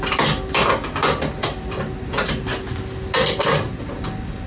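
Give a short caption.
Ratchet and socket clicking in short strokes, a dozen or so sharp clicks in irregular pairs, as the adjustment nuts on the toilet frame's legs are loosened to lower the frame.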